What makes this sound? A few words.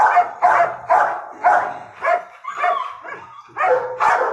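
dog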